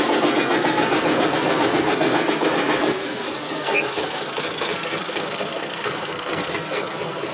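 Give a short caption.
Small river boat's engine running hard.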